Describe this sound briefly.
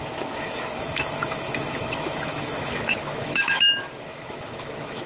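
A white ceramic bowl clinking as it is knocked while mango is dipped into it.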